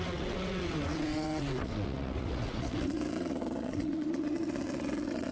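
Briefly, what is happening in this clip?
Derbi Senda's two-stroke engine, fitted with a Stage6 88cc kit and a Voca Cross exhaust, running hard at high revs. Several times the pitch drops and climbs again as the throttle is shut and reopened.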